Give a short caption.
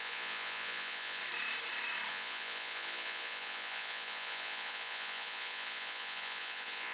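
TOS FN20 milling machine dry-cutting aluminium under CNC, the spindle and cutter making a steady whirring hum with several steady tones.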